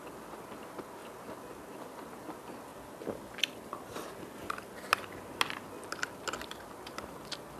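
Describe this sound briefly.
Close-up eating sounds: chewing, with scattered clicks and scrapes of a plastic spoon on a plate.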